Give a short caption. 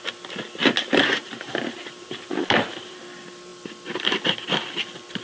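Pocketknife blade scraping and cutting at packing tape on a cardboard shipping box, with scattered scrapes, taps and crinkles as the box is handled.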